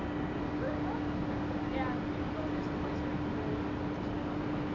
vancouver, waterfront road, can in the wind at harbour site
while waiting on the leaving signal of the sea bus - wind plays with a coke can pushing it down the steps of a stairway.
soundmap international
social ambiences/ listen to the people - in & outdoor nearfield recordings